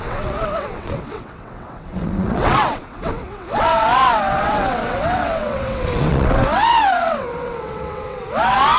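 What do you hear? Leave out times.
FPV quadcopter's brushless motors and propellers whining. The pitch rises and falls with the throttle: it drops away on throttle chops and surges back on punches, several times over.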